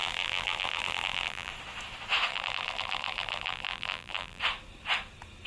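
Märklin H0 model steam train running, with a fast rhythmic ticking that breaks off about a second in, resumes, then slows steadily to about two ticks a second, as the train slows down.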